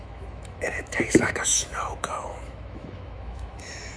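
A man's breathy, whispered mouth sounds with a few lip-smack clicks, savouring a sip of beer, lasting about a second and a half from about a second in.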